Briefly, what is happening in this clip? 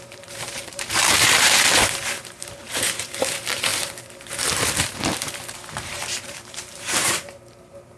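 Plastic bubble wrap crinkling and rustling as it is pulled off a boxed vinyl figure.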